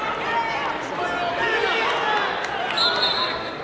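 Gym crowd shouting and talking over one another during a wrestling bout. About three seconds in, a referee's whistle blast lasts just under a second, stopping the action.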